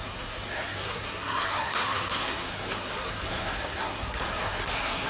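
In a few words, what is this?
badminton racket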